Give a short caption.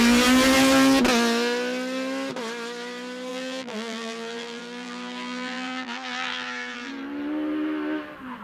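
Peugeot 306 Maxi Kitcar rally car's high-revving 2.0-litre four-cylinder engine at full throttle, climbing in pitch through a series of quick upshifts.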